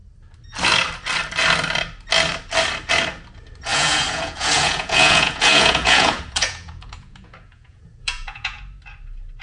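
Hand ratchet wrench clicking in quick back-and-forth strokes, in two runs a few seconds long. A few lighter clicks follow near the end.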